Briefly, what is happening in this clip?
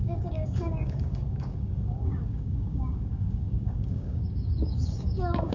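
A child's voice talking indistinctly in short bursts over a steady low rumble.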